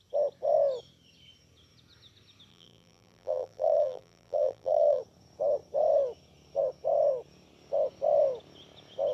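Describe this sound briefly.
Dove cooing.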